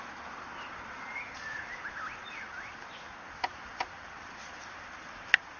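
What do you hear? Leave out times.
White-rumped shama singing.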